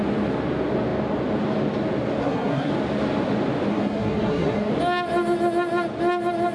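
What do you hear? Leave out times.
OSE Class 220 diesel-electric locomotive hauling an Intercity train, its engine running with a steady hum as it approaches and passes.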